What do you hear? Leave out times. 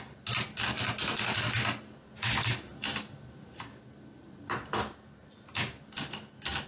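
Clicks from a Cosmic Byte Sirius mechanical keyboard with clicky Otemu Blue switches. Keys and the mode knob are pressed one at a time and in short quick runs, with pauses between.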